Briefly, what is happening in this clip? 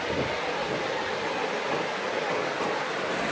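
Waterfall rushing: a steady hiss of falling water, with gusts of wind buffeting the microphone several times.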